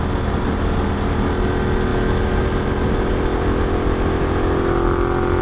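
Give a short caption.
Ducati Diavel's V-twin engine running under way on the open road, over a steady low rumble of wind and road noise.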